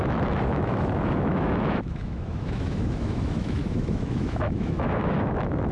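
Wind buffeting a helmet-mounted GoPro Hero 8 Black microphone at skiing speed, mixed with the hiss and scrape of skis running over packed snow. The noise is steady and loud, and the hiss thins briefly about two and four and a half seconds in.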